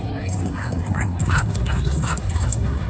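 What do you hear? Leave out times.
Dogs making short, high whines and yips while they play.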